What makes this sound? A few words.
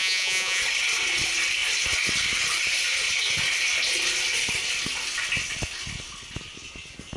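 machine hum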